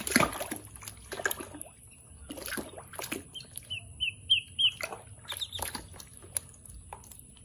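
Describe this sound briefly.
Ducklings peeping in several short runs of high calls.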